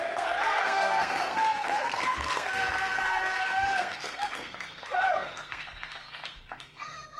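Audience applauding and cheering, the clapping thinning out and fading over the last few seconds.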